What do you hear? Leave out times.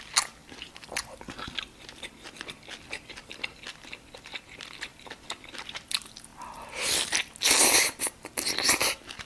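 Close-miked eating: biting and tearing tender braised beef short rib meat off the bone and chewing it wetly, many small sharp clicks and smacks.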